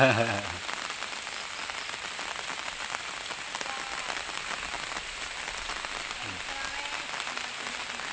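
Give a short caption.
Light, steady drizzle falling on a pond and wet ground.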